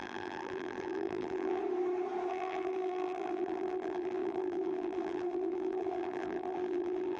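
London Underground Jubilee Line 1996-stock train running at steady speed through a tunnel, heard from inside the carriage: a continuous rumble of wheels on rail with a steady humming tone, growing a little louder about one and a half seconds in.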